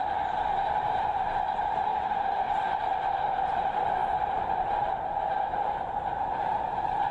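Doha Metro train running at speed, heard from inside the carriage: a steady, even hum and rumble with no change in pace.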